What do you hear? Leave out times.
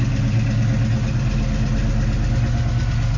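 1989 Ford Mustang's 5.0 L (302) small-block V8, with a Trick Flow Track Max cam, long-tube headers and true dual exhaust through Flowmaster mufflers, idling steadily.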